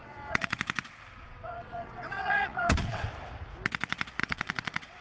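Bursts of automatic gunfire from blank-firing weapons: a short rapid burst, a single louder shot about three seconds in, then a longer rapid burst near the end.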